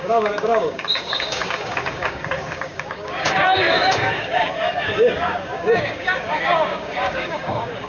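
Men's voices shouting across an outdoor football pitch, several at once from about three seconds in. A short high whistle tone sounds twice.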